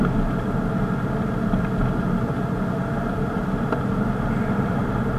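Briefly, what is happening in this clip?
Car engine humming steadily with tyre and road noise as the car drives along at an even speed.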